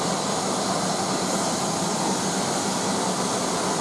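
Steady, loud hiss of steam from the rebuilt Bulleid Merchant Navy class steam locomotive 35028 Clan Line, with a faint low hum under it.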